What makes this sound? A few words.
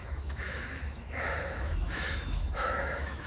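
breathing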